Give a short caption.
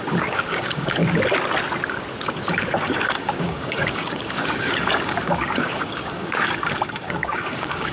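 Water lapping and splashing against a kayak's hull in a run of small irregular splashes.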